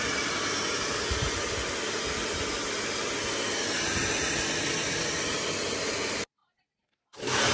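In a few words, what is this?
hair dryer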